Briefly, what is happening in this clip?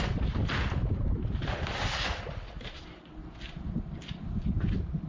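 Wind buffeting the microphone in gusts, with scattered knocks and rustling.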